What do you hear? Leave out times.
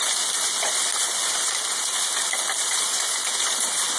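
Nickel-sized hail and rain falling, a steady hiss dotted with many small sharp ticks of stones hitting.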